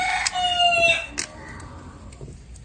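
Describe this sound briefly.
A rooster crowing in the background.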